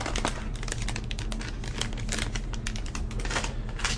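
Foil wrappers of trading card packs crinkling as they are handled: faint, irregular crackles.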